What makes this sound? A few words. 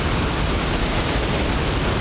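water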